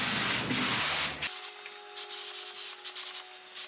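Compressed-air paint spray gun hissing steadily as it sprays, then cutting off about one and a half seconds in. Faint brief rubbing sounds follow.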